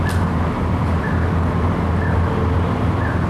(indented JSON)
{
  "title": "Shuishang Ln., Puli Township 桃米里 - Bird sound",
  "date": "2016-03-26 06:11:00",
  "description": "Morning in the mountains, Bird sounds, Traffic Sound\nZoom H2n MS+XY",
  "latitude": "23.94",
  "longitude": "120.92",
  "altitude": "534",
  "timezone": "Asia/Taipei"
}